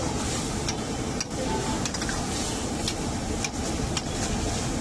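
Steel ladle scraping and clinking against a metal wok as thick Manchurian gravy is stirred: irregular sharp clicks over a steady background din.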